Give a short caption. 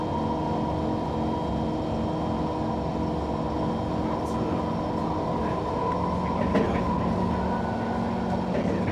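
Singapore MRT electric train running steadily, heard inside the carriage.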